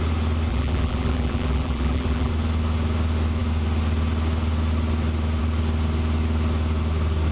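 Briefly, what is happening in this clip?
Cessna 150's four-cylinder Continental O-200 engine and propeller droning steadily in cruise flight, heard inside the cockpit.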